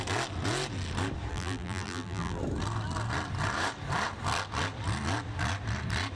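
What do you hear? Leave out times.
Mud bog truck's engine revving hard and loud as it spins its tyres through the mud pit.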